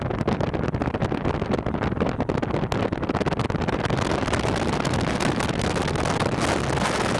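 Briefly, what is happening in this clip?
Steady rush of wind and road noise from a car travelling at high speed, about 120 km/h, with wind buffeting the microphone at the window.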